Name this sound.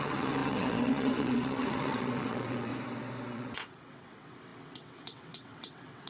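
hammer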